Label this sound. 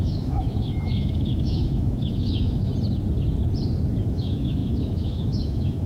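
bird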